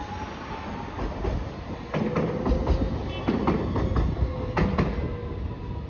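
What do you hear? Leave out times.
Hiroshima Electric Railway low-floor articulated tram running on street track, its wheels clacking over rail joints and points, with a steady rumble.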